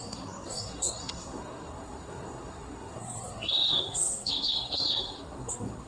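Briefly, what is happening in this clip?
Small songbird calling.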